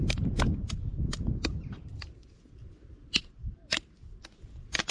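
Knife blade chopping and shaving the end of a thin green wooden stick: a string of sharp, irregularly spaced clicks, with a low rumble underneath for the first couple of seconds.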